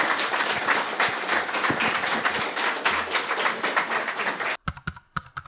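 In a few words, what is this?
applause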